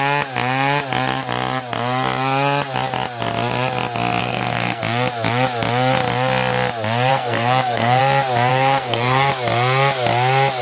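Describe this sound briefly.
Two-stroke chainsaw ripping a felled coconut trunk lengthwise into boards.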